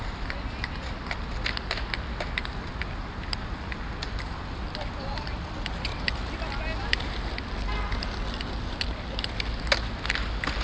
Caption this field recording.
Distant traffic, a skateboard and a small kid ‘walking’ withs skates. Binaural recording.